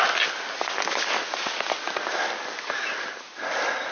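Hiker's footsteps climbing a rocky dirt trail: irregular light crunches and taps of boots on soil, roots and stone.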